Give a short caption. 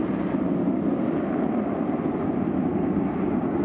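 Jet engine noise from a formation of twin-engine Sukhoi Flanker-type fighters flying past.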